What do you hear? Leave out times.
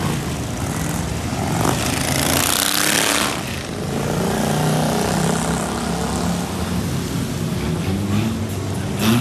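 Motorcycles, among them a sport bike and a cruiser, riding past one after another, engines running and revving, the sound swelling and fading as each goes by.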